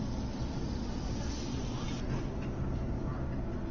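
Steady low hum and rumble of the restaurant's exhaust hoods over the tables, with a hiss of meat sizzling on the table grill that cuts off abruptly about halfway through.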